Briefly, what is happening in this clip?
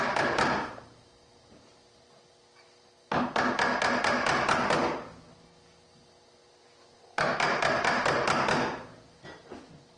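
A mallet rapidly tapping a bench chisel into hardwood to chop out the waste of a half-blind dovetail socket.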